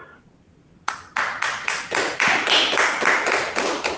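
Hand clapping: a steady run of single, evenly spaced claps, about four a second, starting about a second in.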